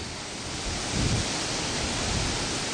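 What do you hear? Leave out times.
Storm wind gusting through trees, a steady rushing hiss with low rumbles as the gusts buffet the microphone.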